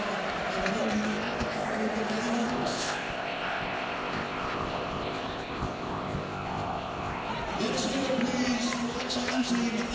excited fortball crowd + tannoy
football, soccer, crowd, tannoy